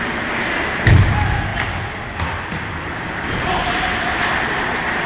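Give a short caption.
Ice hockey play in an indoor rink.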